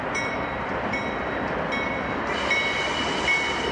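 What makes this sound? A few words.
freight train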